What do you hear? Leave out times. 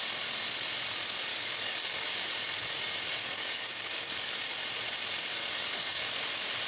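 Pet grooming blower (dog dryer) running steadily, pushing air through its hose and nozzle into a dog's thick coat: a constant rushing of air with a high whine over it.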